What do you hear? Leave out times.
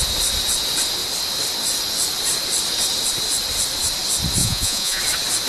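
Steady chorus of insects: a continuous high shrill with a fast, even pulse above it. A few brief low thumps break in now and then.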